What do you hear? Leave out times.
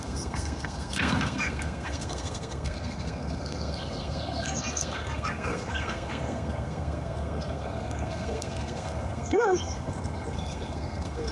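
Zwartbles lambs bleating.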